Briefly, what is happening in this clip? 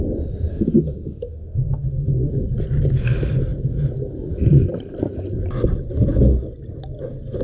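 Scuba diver breathing through a regulator underwater: long bubbling exhalations with quieter gaps between, heard through an underwater camera.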